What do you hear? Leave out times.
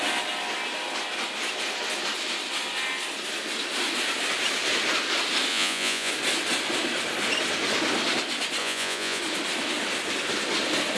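Freight train cars, including tank cars, rolling past on steel wheels, clattering steadily over the rail joints.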